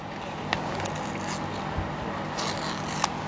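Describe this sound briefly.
Paper-and-cardboard handling noise from an iPhone 14 Pro retail box: the paper tear strips are pulled off and the box is turned in the hands, scraping and crackling with a few sharp clicks, over a steady low hum.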